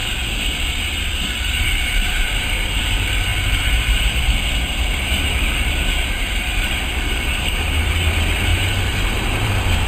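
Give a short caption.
Steam train running past, a steady rumble with a hiss over it.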